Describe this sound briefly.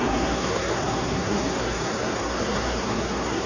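Heavy rain pouring down: a steady, even hiss.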